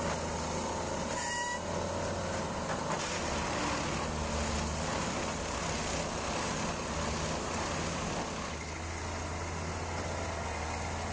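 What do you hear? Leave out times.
Plasser & Theurer Unimat 08-275 track tamping machine working on the line, its diesel engine running with a steady low hum under heavy machinery noise.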